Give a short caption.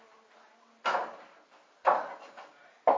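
Small rubber ball hitting a mini basketball hoop's backboard and being bounced on the floor: a string of sharp thuds.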